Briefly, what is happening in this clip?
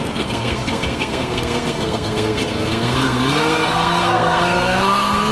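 Suzuki Jimny SJ10's three-cylinder two-stroke engine running under way.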